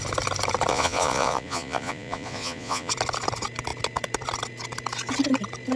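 A spatula stirring and scraping a thick, creamy sandwich spread in a plastic tub, making soft, irregular wet clicks and taps against the plastic. A low steady hum runs underneath.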